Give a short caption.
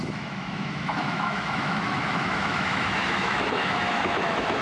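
A Shin-Keisei electric commuter train passing close by on the track.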